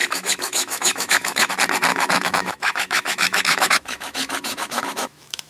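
Small wood saw of a Victorinox Swisstool Spirit XBS multitool sawing through a plastic pipe in quick, even back-and-forth strokes. The sawing stops about four and a half seconds in, as the pipe is cut through.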